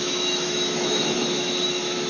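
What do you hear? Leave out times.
Small electric motor and propeller of a Microaces Airco DH.2 RC model plane in flight, running at steady throttle with a steady whine.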